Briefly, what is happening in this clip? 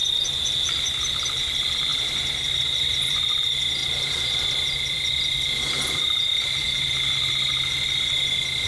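Dusk chorus of insects calling.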